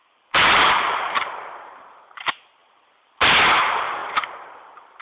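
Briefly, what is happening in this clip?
Mossberg 600AT New Haven 12-gauge pump shotgun firing 2¾-inch 00 buckshot.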